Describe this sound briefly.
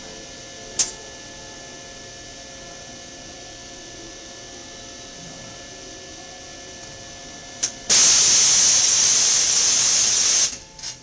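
Cincinnati-Milacron Arrow 750 CNC vertical machining center doing a dry tool change with an empty spindle. The machine hums steadily, with a few sharp clicks.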